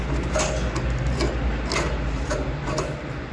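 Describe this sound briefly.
Canary hopping back and forth between perches in a wire cage.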